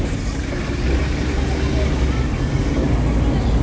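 Steady low rumble of a vehicle running, with street noise and faint voices in the background.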